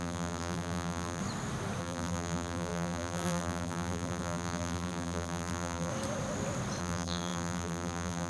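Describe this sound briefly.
Outdoor nature ambience: insects trilling steadily at a high pitch, with a short falling bird chirp now and then.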